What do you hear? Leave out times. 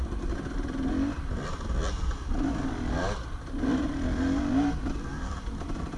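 Dirt bike engine on the riding bike revving up and down over and over as the throttle is worked through the trail.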